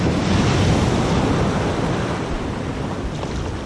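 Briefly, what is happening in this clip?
Small surf waves washing and foaming over the shallows.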